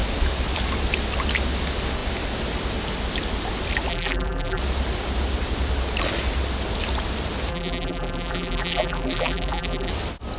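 Water scooped by hand from a shallow pool and dribbled into the top of a homemade bottle filter: light splashes and trickles over a steady hiss.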